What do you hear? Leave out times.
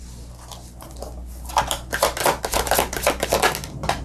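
Tarot deck being shuffled by hand.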